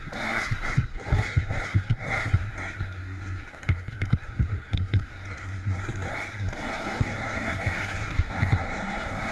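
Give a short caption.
Dirt bike engine revving up and down as it is ridden along a bumpy track.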